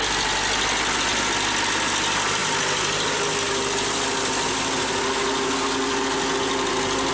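TAFE tractor's diesel engine running steadily under load as its rear wheels churn through deep paddy-field mud.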